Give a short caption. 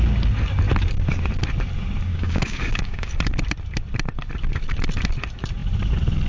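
Golf cart riding along a paved cart path with a loud low rumble, while the irons in the golf bags on the back rattle and click against each other.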